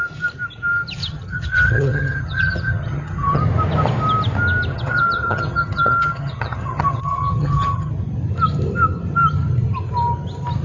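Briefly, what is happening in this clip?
Week-old chicks chirping while they peck at feed, short high peeps scattered throughout, over a string of held whistled notes that step up and down in pitch like a tune.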